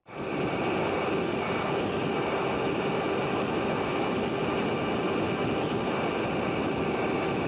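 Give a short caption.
Onboard camera audio of a small electric FPV airplane in flight.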